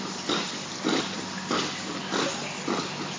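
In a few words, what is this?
dog breathing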